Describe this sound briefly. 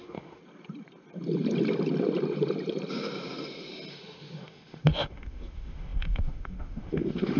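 Scuba diver breathing through a regulator underwater.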